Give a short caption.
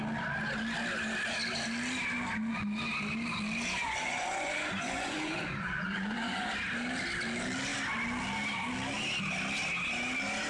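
Car engines revving hard over and over, the pitch climbing and dropping in quick swells, as tyres squeal through spinning donuts. Very loud throughout.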